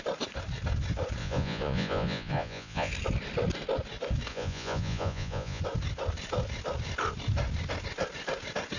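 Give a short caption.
Mountain bike rolling down a dirt forest trail: tyre noise on dirt and roots, with frequent clattering knocks from the bike and camera mount over bumps, and the rider breathing hard.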